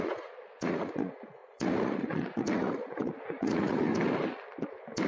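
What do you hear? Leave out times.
Fireworks and firecrackers going off all over at once.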